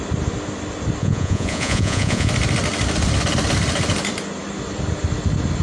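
Electric sewing machine running steadily, its needle stitching through layered cotton print fabric and lining with a fast, even chatter.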